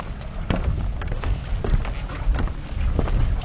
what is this
Sound effects > Human sounds and actions
FEETHmn-Exterior worn sneakers on old, rickety, wooden boardwalk over marshland, walking pace QCF Gulf Shores Alabama Zoom F3 with Rode NTG2
worn sneakers on old, rickety, wooden boardwalk over marshland, walking pace